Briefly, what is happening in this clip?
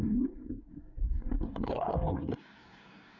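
Muffled underwater gurgling and sloshing as an action camera is dipped below the surface to release a smallmouth bass.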